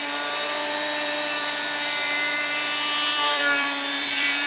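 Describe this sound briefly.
Benchtop thickness planer running with a steady whine while a rough log slab feeds through its cutterhead, planing a flat edge.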